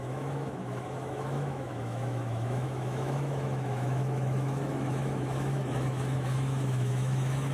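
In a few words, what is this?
truck engine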